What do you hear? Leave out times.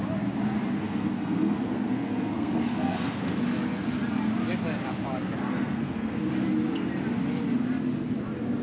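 Steady engine drone throughout, with indistinct voices over it.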